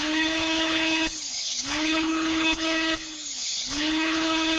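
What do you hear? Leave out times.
Dremel rotary tool whining at high speed as it cuts through an aluminium soda can.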